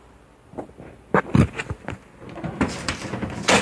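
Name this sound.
knocks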